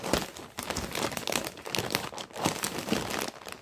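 Plastic bag crinkling as it is handled and pulled about, a quick irregular run of crackles.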